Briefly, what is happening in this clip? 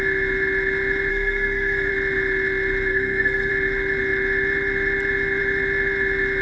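Diver propulsion vehicle (underwater scooter) motor and propeller running at a steady speed underwater, a constant whine with an even pitch over a low hum.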